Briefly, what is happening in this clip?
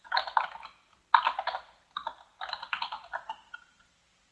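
Typing on a computer keyboard, in quick runs of keystrokes separated by short pauses.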